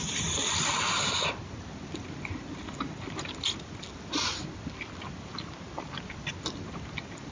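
Ramen noodles, drained almost dry, slurped up from a fork: a long slurp of about a second near the start and a shorter one about halfway, with soft chewing clicks between and after.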